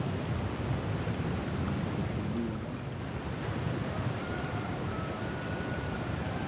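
Steady high-pitched drone of insects, over a continuous low rumble.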